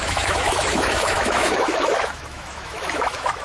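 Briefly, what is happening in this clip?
Shallow water splashing and sloshing as a hand dips a toy in it.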